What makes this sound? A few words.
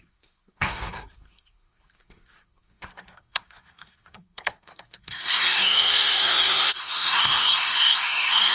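cordless drill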